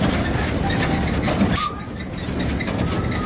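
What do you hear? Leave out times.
Steam locomotive heard from its cab beside the firebox.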